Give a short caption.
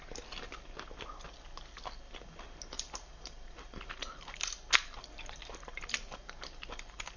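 Close-miked crunching of spicy mantis shrimp: the hard shells being cracked open and chewed, a dense run of sharp cracks and clicks with wet chewing between them.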